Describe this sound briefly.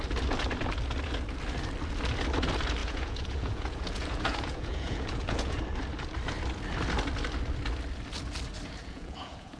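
Mountain bike ridden fast on a dirt forest trail: heavy wind noise buffeting the camera microphone, with tyres on dirt and frequent sharp clicks and rattles from the bike over rough ground.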